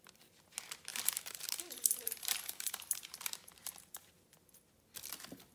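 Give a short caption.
Plastic candy bag crinkling and rustling in irregular bursts as a toddler grabs and handles it among cardboard box flaps.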